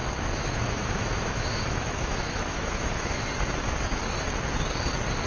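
Insects calling in a steady high-pitched chorus, with another insect's short repeated chirps below it, over a steady hiss.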